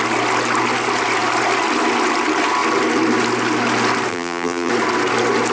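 A Power Fist 4.5-inch mini angle grinder running submerged in a bucket of water, its spinning motor churning the water into a steady, heavy sloshing and splashing that throws water over the rim. A steady hum runs underneath.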